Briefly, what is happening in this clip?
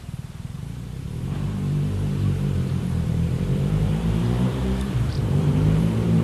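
A motor vehicle's engine approaching.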